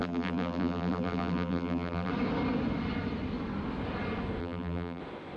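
Jet engine noise of an Airbus A319 climbing out after takeoff. The noise is loud and steady, then falls off about five seconds in as the plane moves away.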